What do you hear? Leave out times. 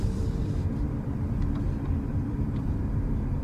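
Steady low rumble of motor traffic, with engine tones slowly rising and falling as vehicles move past.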